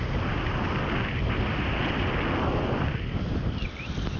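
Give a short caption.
Strong wind buffeting a kitesurfer's camera microphone in a steady loud rumble, with the rush of water under the board.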